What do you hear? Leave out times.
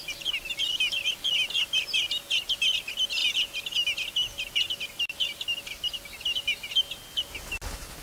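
Fieldfare nestlings begging: dense, rapid, high-pitched chirping in bouts.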